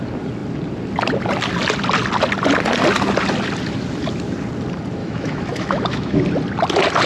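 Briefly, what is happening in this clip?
Water sloshing and splashing around a wading angler and his landing net in shallow bay water, with a few louder splashes spaced through.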